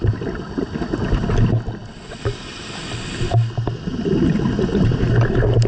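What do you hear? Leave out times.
Underwater sound of a scuba diver breathing through a regulator: bubbling, rumbling exhalations alternate with quieter hissing inhalations, several breaths in turn. A few sharp clicks.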